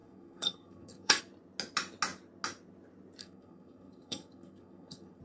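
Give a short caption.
Metal spoon and fork clinking and scraping on a ceramic plate in scattered runs of sharp clicks.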